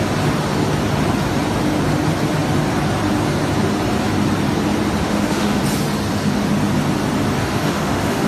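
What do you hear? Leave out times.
Tube mill running: a steady, loud machinery noise from the forming-roll stands and their drives, with a constant low hum.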